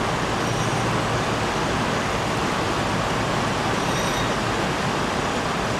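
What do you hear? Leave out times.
Vertical milling machine running.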